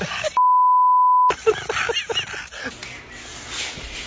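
Censor bleep: a single steady 1 kHz beep lasting about a second. It starts about half a second in, and all other sound is cut out beneath it.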